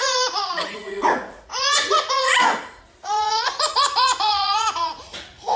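A baby laughing, high-pitched, in about three long bouts with short pauses between them.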